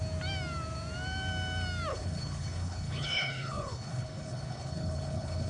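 A feral cat meowing twice: a long drawn-out meow that falls away at its end, then a shorter meow that drops in pitch.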